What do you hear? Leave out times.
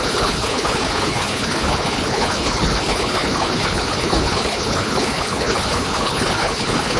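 Spring water flowing steadily out from under a rocky bank over gravel.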